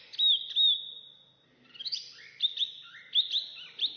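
Caged hwamei (the 'wambi mini' of Indonesian bird keepers) singing loudly: clear, ringing whistled notes that glide down in pitch, a few spaced notes in the first second, a short lull, then a quicker run of varied whistles from about halfway on.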